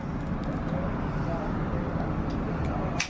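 Steady outdoor street noise with a low traffic hum, and one sharp click near the end.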